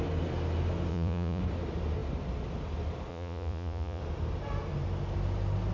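2013 Honda Freed's 1.5-litre four-cylinder petrol engine idling steadily with its bonnet open, a low even hum.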